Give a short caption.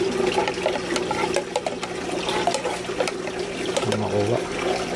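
Steady running, splashing water with a steady low hum, from aquarium filtration and aeration, with scattered small clicks.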